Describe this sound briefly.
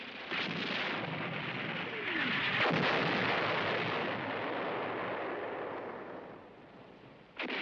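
Artillery gun firing and its shell exploding.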